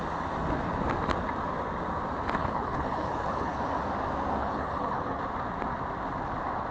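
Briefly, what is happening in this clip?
Steady road traffic noise mixed with wind on the microphone, heard from a moving bicycle, with a few sharp clicks scattered through.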